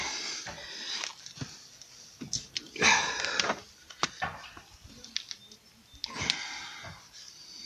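Heavy, strained breathing from a person forcing a tyre-plug insertion needle into a car tyre, three loud breaths spaced a few seconds apart, with a few small clicks between them.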